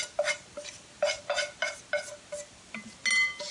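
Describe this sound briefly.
Wooden chopsticks tapping and scraping against a frying pan as stir-fried filling is pushed out into a glass bowl: a string of light, irregular clicks.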